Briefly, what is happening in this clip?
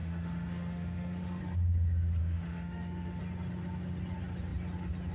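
Side-by-side utility vehicle's engine running steadily at cruising speed while driving along a dirt track, heard from inside the cab.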